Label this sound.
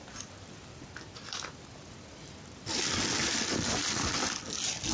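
packaging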